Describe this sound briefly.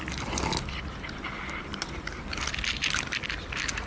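Cats eating, with irregular wet chewing and crunching clicks over a low steady background rumble.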